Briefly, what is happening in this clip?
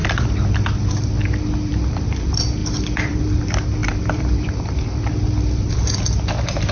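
Cats crunching and chewing dry kibble.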